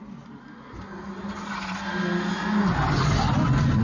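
Rally car engine approaching at speed, growing steadily louder. About three seconds in the engine note changes and the car sweeps past close by with a hiss of tyre noise.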